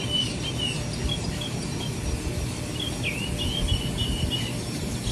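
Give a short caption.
Small birds chirping over a steady high insect buzz.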